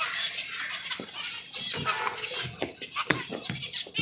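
A flock of aviary finches chirping in many short, high calls, with scattered clicks and knocks.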